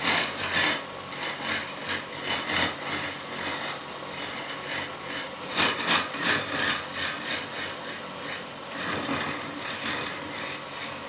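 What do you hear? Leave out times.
Hand-held gouge cutting a spinning wooden spindle on a wood lathe.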